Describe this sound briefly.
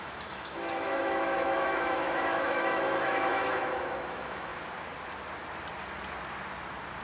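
Freight locomotive air horn, a chord of several tones, sounding four blasts in the long, long, short, long pattern of the standard grade-crossing signal.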